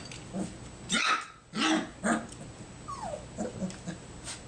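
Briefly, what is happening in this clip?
Litter of three-and-a-half-week-old puppies yapping and growling in play: a string of short high barks.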